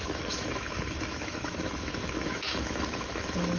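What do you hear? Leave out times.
Chuck roast simmering and bubbling in its juices in a pan on the stove.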